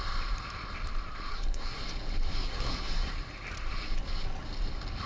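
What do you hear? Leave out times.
Wind buffeting the microphone of a mountain biker's action camera at speed, with the rumble and rattle of the bike's tyres on a hard-packed dirt trail underneath. The buffeting swells and dips unevenly, with scattered sharp clicks.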